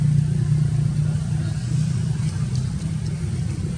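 Steady low rumble of a motor vehicle engine running, with a brief high chirp near the end.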